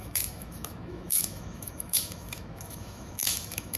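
Thin bamboo sticks being split lengthwise with a knife: about four sharp cracks spread through, with smaller crackles between them.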